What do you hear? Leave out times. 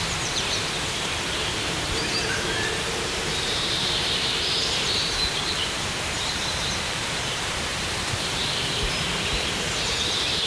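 Forest ambience.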